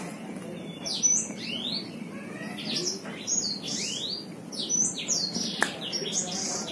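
Caged songbird calling: clusters of quick, high chirps and whistled slurs, some rising and some falling in pitch, coming every second or so from about one and a half seconds in.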